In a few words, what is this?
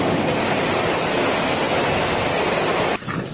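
rain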